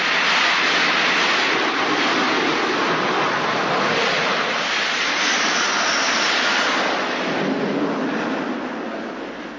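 Su-33 fighter's twin AL-31F turbofan jet engines at takeoff power as it climbs off a carrier's ski-jump: a loud, steady rush of jet noise that fades away over the last second or two.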